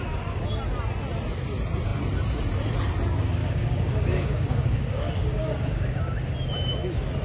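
Street traffic noise: vehicle engines running in a steady low rumble, with people's voices over it.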